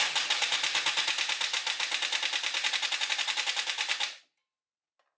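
Nerf Rayven pusher motor and rack-and-pinion gearbox running on battery power, the pusher clattering back and forth in a fast, even rhythm for about four and a half seconds, then stopping suddenly. The pusher is cycling in full auto, a test of the filed pinion and rack teeth.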